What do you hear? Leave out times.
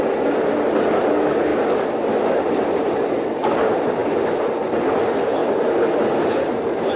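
Streetcar running on rail: a steady rolling noise with scattered sharp clicks and knocks from the wheels and track.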